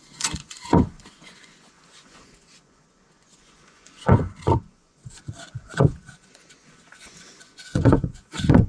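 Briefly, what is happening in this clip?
Loose wooden planks knocking and clattering as they are handled and set down on other boards: a series of separate hard thumps spread through, with quieter scraping of wood on wood between them.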